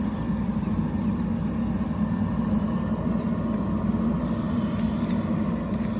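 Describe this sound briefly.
JCB 3DX backhoe loader's diesel engine running steadily as it works the backhoe arm, digging and swinging soil into a tipper truck.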